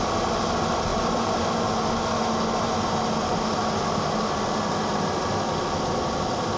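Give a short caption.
BMW M20 2.0-litre straight-six of a 1987 E28 520i running at a fairly steady engine speed, a high-mileage engine (nearly 400,000 km) that runs well.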